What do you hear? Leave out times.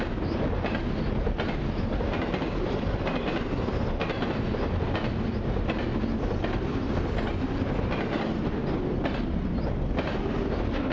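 A long double-stack intermodal freight train of container well cars rolling past at track speed. Its steel wheels keep up a steady rumble, with a rhythmic clickety-clack as the trucks cross the rail joints.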